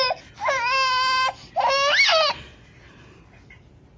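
A baby crying: three loud, high-pitched wails, the third rising and then falling in pitch, stopping about two and a half seconds in.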